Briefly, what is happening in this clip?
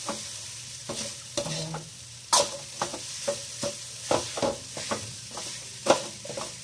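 Metal utensil scraping and clacking irregularly against an aluminium wok as rice is stir-fried, over a steady sizzle of frying.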